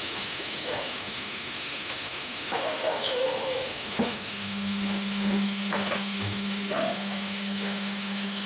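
Marinated tandoori chicken pieces sizzling in hot oil in a frying pan, with a spoon scraping and tapping in the pan as oil is spooned over them. A sharp knock comes about halfway, and a steady low hum sets in just after it.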